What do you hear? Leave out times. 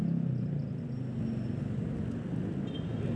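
Honda Click 125 scooter's single-cylinder engine running while riding, mixed with wind noise on the handlebar-mounted microphone: a steady low rumble with a few short rising and falling pitch sweeps.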